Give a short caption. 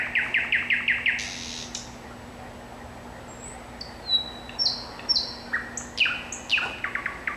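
A songbird sings two phrases of varied whistles and high notes, each with a quick run of repeated notes, over a faint steady low hum.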